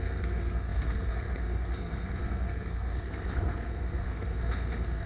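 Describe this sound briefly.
IMT 539 tractor's three-cylinder diesel engine running steadily under load while pulling a harrow. A low rumble carries a thin, unchanging tone throughout.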